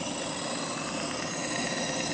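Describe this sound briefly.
Steel knife blade ground on a running belt grinder: a steady abrasive rasping hiss as the edge is pressed to the belt, throwing sparks.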